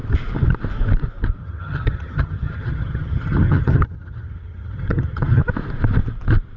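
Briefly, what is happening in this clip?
Irregular thuds and knocks of hands and bare feet landing on foam floor mats during burpees, mixed with the rustle and bumping of a body-worn camera.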